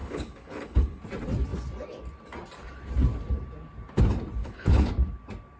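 Knocks and thumps from a new LG side-by-side refrigerator as its freezer door is handled and swung open, the two loudest about four and five seconds in.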